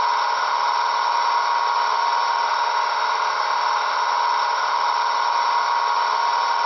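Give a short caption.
A Legomanbiffo DCC sound decoder in a Heljan OO gauge Class 86 model plays the electric locomotive's standing sound through a 27mm speaker: a steady electrical whine and hum with a strong single tone.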